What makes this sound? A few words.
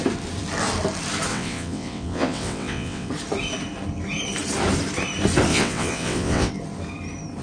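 plastic bag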